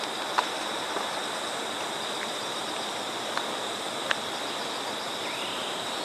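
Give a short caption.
A steady, high-pitched chorus of insects, likely crickets, with a few faint clicks.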